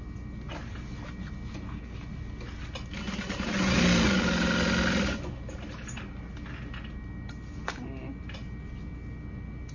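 Juki DU-1181N industrial walking-foot sewing machine stitching in one short run of about two seconds, starting about three and a half seconds in, its motor rising to speed and then holding steady. Light clicks of handling follow as the fabric is taken out.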